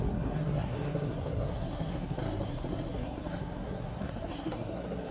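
Motorcycle engine running steadily, a low even hum with rumble underneath.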